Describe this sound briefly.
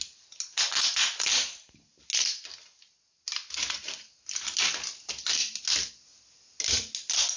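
Small plastic model train cars cracking and crunching under a sneaker sole, pressed down again and again in short bursts of snapping plastic with brief pauses between.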